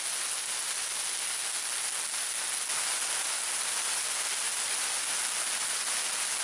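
Steady hiss of rain falling, growing a little heavier about three seconds in.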